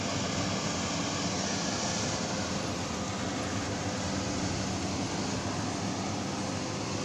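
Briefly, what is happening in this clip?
FMWorld Ruilong Plus tracked rice combine harvester running steadily while harvesting rice: a dense, continuous mechanical din of engine and threshing machinery.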